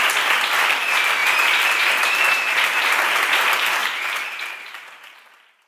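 Audience applauding, with a high whistle over the clapping for a couple of seconds. The applause fades out and stops about five and a half seconds in.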